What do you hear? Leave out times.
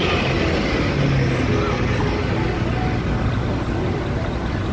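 Road traffic running steadily beside the pavement, the engines and tyres of passing cars.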